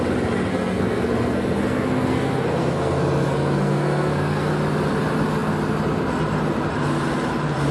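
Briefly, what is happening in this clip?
Duesenberg straight-eight engine running as the car drives, heard from the cabin.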